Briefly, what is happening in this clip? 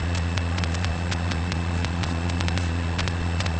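Cessna 150's four-cylinder Continental O-200 engine and propeller droning steadily in cruise, heard inside the small cabin. Scattered faint clicks run over the drone.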